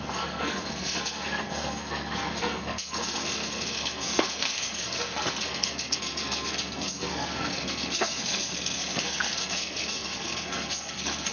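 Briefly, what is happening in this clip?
Automatic rebar bending machine running with a steady hum, while steel reinforcing bars clank and clink against its bending disc and pins as they are loaded and bent.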